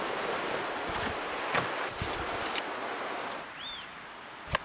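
River water rushing over rapids in a steady hiss that stops suddenly about three and a half seconds in. Next comes a single short chirp, then one sharp knock from a knife blade cutting into maple bark.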